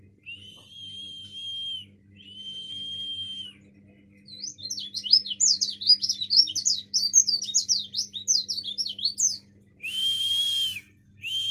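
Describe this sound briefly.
Caged pleci dakun (white-eye) singing in the chattering 'ngomel' style.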